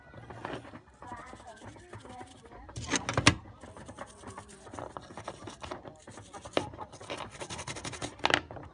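Toothbrush bristles scrubbing the corroded circuit board of a pen drive, rapid rasping strokes in several spells. The loudest spell comes about two and a half seconds in.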